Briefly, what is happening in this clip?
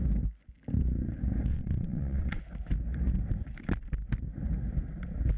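Skis sliding and scraping over packed snow, heard from a camera mounted low on a ski boot, with a dense low rumble and frequent small knocks and clicks.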